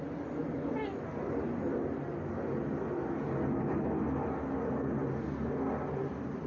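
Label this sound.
parrot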